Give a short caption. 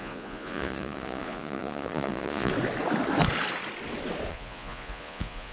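Feet wading and splashing through shallow river water.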